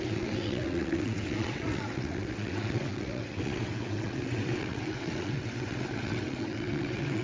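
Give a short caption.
A steady low motor hum over faint outdoor background noise.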